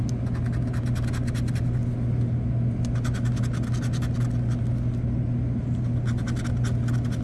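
Scratch-off lottery ticket being scratched with a scratcher tool in quick repeated scraping strokes, sparser in the middle, over a steady low hum.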